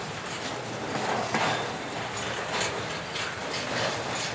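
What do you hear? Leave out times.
Double-stack intermodal freight cars rolling past close by: steady wheel-on-rail noise packed with rapid clicking over rail joints.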